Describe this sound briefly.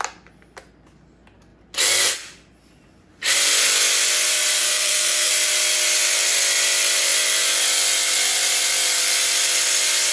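Makita UH007G 40V cordless hedge trimmer running, its blades cutting back and forth.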